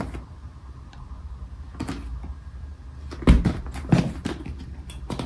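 An album box and its contents being handled and opened: a string of short knocks and rustles, with the loudest thump about three and a half seconds in.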